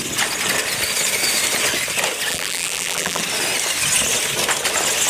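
Two radio-controlled monster trucks racing flat out on concrete: a steady whine of motors and gears over tyre noise, with a few knocks as they bounce over the wooden ramps.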